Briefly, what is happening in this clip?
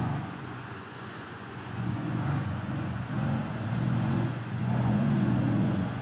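Off-road 4x4's engine revving hard in several long surges, pitch rising and falling, as it claws up a steep muddy climb out of a stream bed under load.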